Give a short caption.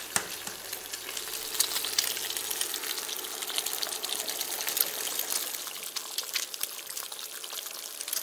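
Eggs frying in hot oil in a nonstick wok.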